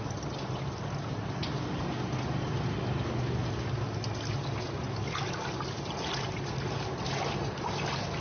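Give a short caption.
Water trickling and dripping steadily.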